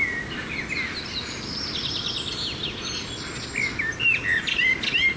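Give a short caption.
Small songbirds singing and calling.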